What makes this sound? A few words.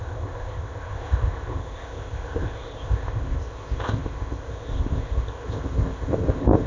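wind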